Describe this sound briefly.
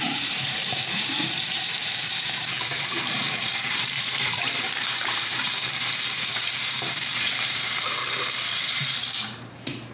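Bathroom faucet turned on, running a steady stream into a sink with hands held under it.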